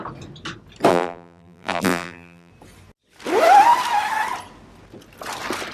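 A body bag being opened on a mortuary trolley: a few sharp knocks, then the zip pulled open with a rising whir, followed by crinkling of the plastic sheeting inside. A low steady drone comes in near the end.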